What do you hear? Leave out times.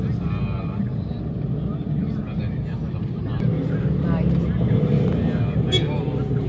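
Steady low engine and road rumble of a moving vehicle, with motor scooters passing close by and voices in the background.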